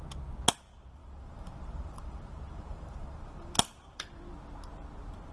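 Daisy Powerline 426 CO2 BB pistol firing twice, about three seconds apart, each shot a sharp crack. A fainter click follows about half a second after the second shot.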